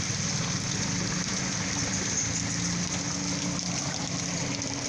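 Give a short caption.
Heavy rain falling steadily on the pavement and the flooded street, a dense even hiss. A vehicle engine hums underneath it at times.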